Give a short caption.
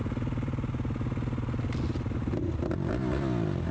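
Dirt bike engines running as the bikes ride a rough trail, the revs rising and falling over and over.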